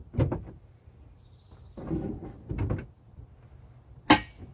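Hard knocks and scraping from metal camper parts being handled at the front of a pop-up camper, with one sharp metallic clank about four seconds in.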